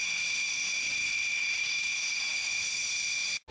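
Fighter jet taxiing, its engine giving a steady high-pitched whine. Near the end it cuts abruptly to the broader rumble of a jet aircraft in flight.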